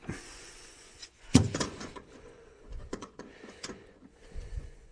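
Scattered metallic clicks and knocks of a hand tool working steel front-suspension parts as a greased bolt is twisted into line through the upper wishbone arm. The loudest is a sharp knock about one and a half seconds in.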